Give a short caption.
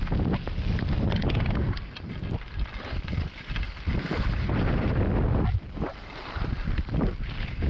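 Wind buffeting the helmet camera's microphone during a downhill snow run, with surging hiss and scrape of edges carving across the groomed snow as the rider turns.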